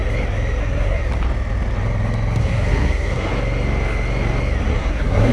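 Adventure motorcycle engine running steadily while riding a dirt track, heard from the rider's camera. The sound changes about five and a half seconds in.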